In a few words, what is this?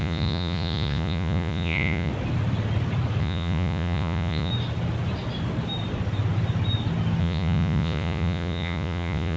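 animal calls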